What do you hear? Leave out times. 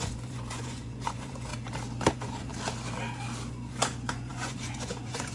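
Hands handling medal packaging of card and paper: faint rustling with a few sharp clicks and taps, over a steady low hum.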